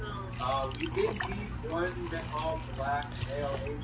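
Water sloshing and dripping as a hand works through aquarium moss in a shallow plastic tub of tap water, under faint background voices and a steady low hum.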